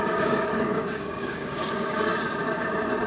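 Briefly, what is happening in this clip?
Gas burner heating a steel exhaust-manifold prop, running steadily: an even drone with a constant hum through it.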